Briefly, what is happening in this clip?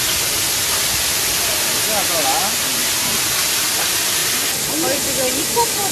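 A waterfall plunging into a rock pool.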